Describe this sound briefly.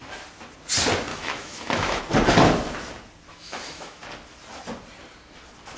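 Grapplers' bodies hitting and scuffling on gym mats during takedowns: a few sudden thuds.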